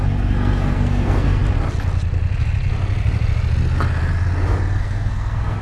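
Kawasaki motorcycle engine running steadily at low speed while the bike rolls slowly.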